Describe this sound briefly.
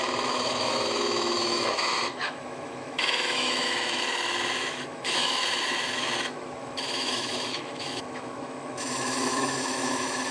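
A turning gouge cutting big leaf maple spinning on a wood lathe: a continuous scraping hiss of the cut, broken by short pauses when the tool comes off the wood, over the lathe's steady hum.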